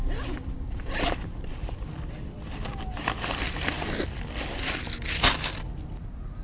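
Hands rummaging in a fabric backpack, crinkling and crushing the plastic and paper snack packets inside in irregular rustles, with a couple of sharp clicks near the end.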